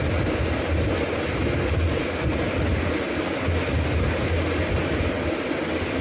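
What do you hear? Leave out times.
Steady low rumbling background noise with a fluctuating bass, without clear events.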